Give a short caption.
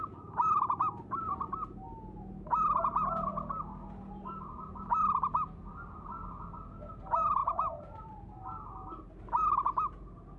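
Zebra dove (perkutut) cooing.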